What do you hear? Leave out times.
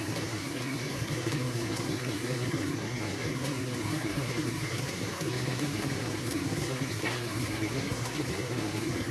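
Chicken pieces frying in hot oil in a pan, sizzling steadily over a constant low hum.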